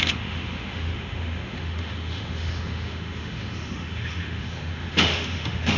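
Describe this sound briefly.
Hand tools clicking against the fuel injection pump of an old diesel loader engine.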